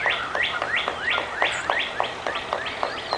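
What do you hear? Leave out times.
Wild birds calling.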